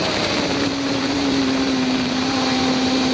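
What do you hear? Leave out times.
BMW S1000RR inline-four engine heard from the bike on track. Its pitch drops as the throttle is closed, holds.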